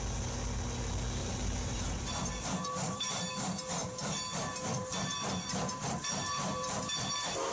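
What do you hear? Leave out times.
Reading Blue Mountain & Northern 425's Southern Pacific six-chime steam whistle gives two short blasts over a heavy low rumble.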